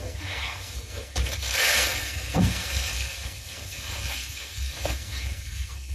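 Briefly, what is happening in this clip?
Light clatter and knocks of a metal tray and a plastic bowl being handled on the floor during dough-making.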